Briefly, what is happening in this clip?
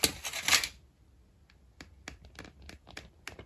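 Foil wrapper of a Kinder Surprise chocolate egg being peeled off, crinkling and tearing.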